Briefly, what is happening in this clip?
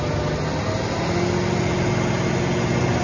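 Boom truck crane's engine and hydraulics running as the telescopic boom extends and raises.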